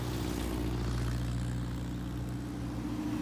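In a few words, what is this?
car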